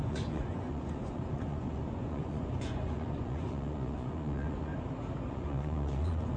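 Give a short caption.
Amtrak San Joaquin passenger train standing at the platform, idling: a steady low rumble and hum from its engine and onboard equipment.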